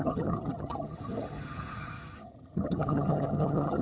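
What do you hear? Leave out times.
Scuba diver breathing through a regulator underwater. Long bubbly exhalations alternate with shorter hissing inhalations, three breaths in all.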